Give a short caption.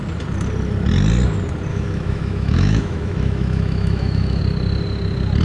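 Land Rover Discovery TD5's tuned five-cylinder turbodiesel revved hard again and again under heavy load as it churns through deep mud on 37-inch mud tyres. Each rev rises steeply in pitch, and several break off abruptly. In a quieter stretch a thin whistle falls in pitch.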